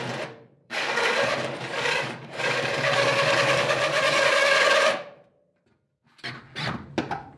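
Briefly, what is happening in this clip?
Cordless drill driving a hole saw with a pilot bit through the steel truck bed floor.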